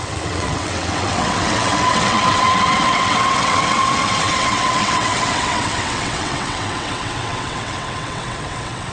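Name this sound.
train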